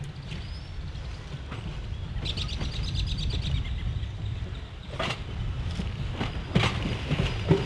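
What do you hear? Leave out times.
Electric interurban train (Chicago, Aurora & Elgin car 309, two cars) rolling past, its wheels clicking over rail joints and switches.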